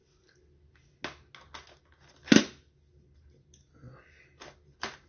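Plastic cassette cases being handled, with a series of small clicks and knocks and one sharper knock about two and a half seconds in.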